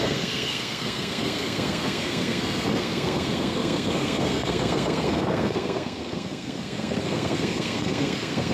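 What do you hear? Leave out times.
Wind buffeting the microphone of a phone carried on a moving scooter, loud and gusting in surges, with the scooter's engine and road noise underneath.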